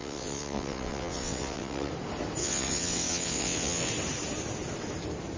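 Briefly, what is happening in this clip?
Métro train running on the rails, a steady rushing noise.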